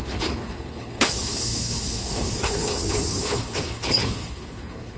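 Train's double sliding passenger doors closing: a sharp stroke about a second in, followed by about a second of air hiss, over the steady low hum of the stationary train.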